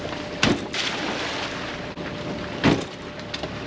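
Two hard knocks about two seconds apart, the second the louder, with a few light clicks after, as a crab pot is handled against the hull of a small boat. Steady wind and water noise runs underneath.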